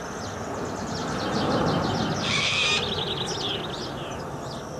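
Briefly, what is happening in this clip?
Outdoor birdsong: small birds chirping and trilling throughout.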